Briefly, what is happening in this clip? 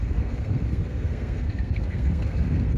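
Diesel engine of a Mitsubishi motor grader running steadily as the machine travels and grades a dirt field, heard as a low, unbroken drone.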